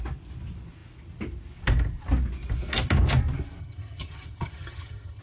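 A few knocks and clunks as a wooden cabin door is handled and passed through, the loudest a little after two and a half seconds in.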